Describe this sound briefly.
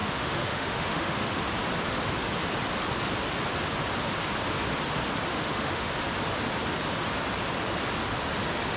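A steady, even rushing noise with no breaks, changes or separate events, like fast-flowing water.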